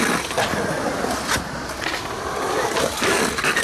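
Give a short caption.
Skateboard wheels rolling, broken by a series of sharp clacks from the board popping and landing during ledge tricks.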